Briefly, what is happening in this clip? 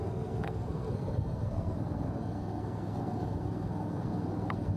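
Steady low rumble of a running engine, with a few faint clicks.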